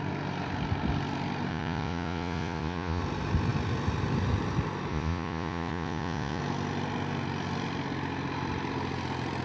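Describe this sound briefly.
Massey Ferguson 1035 DI tractor's three-cylinder diesel engine running steadily at an even pitch as the tractor works a flooded paddy field on cage wheels.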